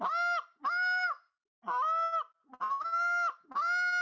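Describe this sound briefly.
Short reed goose call blown in a series of moans.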